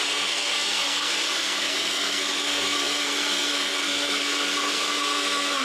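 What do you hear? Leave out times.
NutriBullet personal blender running at full speed: a loud, steady whir with an even motor hum.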